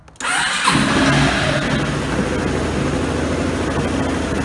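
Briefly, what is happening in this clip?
Yamaha X-Max 250 scooter's single-cylinder four-stroke engine started on the electric starter.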